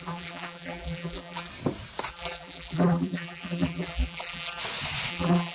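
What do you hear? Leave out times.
Small clicks and scrapes of a kitchen knife, used as a screwdriver, working at the screws in the plastic case of a home WiFi modem, over a steady hiss.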